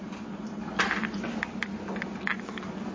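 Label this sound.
spoon and pot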